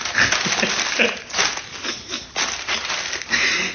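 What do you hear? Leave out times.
Plastic mailer bag crinkling and crackling as it is handled and cut open with scissors.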